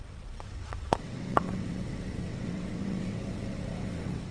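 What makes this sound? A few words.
hum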